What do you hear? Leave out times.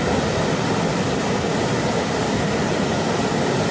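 Low waterfall pouring into its plunge pool: a steady, unbroken rush of falling water.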